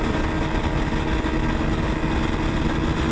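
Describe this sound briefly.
Honda RS150R's single-cylinder engine held at high revs at speed, its pitch climbing slowly and steadily as the bike builds toward top speed, over a steady rush of wind noise.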